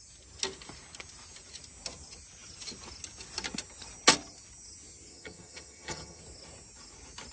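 Scattered light clicks and taps of a hand-bent metal fuel line knocking against the Massey Ferguson 180 tractor's engine and fittings as it is worked into place for a test fit. The sharpest tap comes just over three and a half seconds in.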